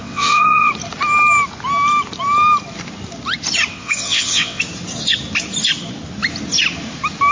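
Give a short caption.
Baby macaque crying: runs of short, high-pitched wailing calls, four or five in a row, repeated over and over, mixed with sharp squeaky cries.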